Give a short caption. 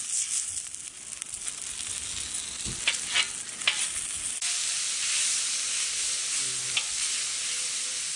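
Chicken sizzling on a hot griddle, with scattered scrapes and clicks of a metal spatula.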